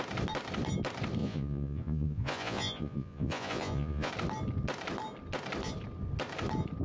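A rapid string of rifle shots, about sixteen: four quick ones, a pause of more than a second, then about three a second. Bullets hitting a hanging steel gong target set it ringing with a steady tone under the shots.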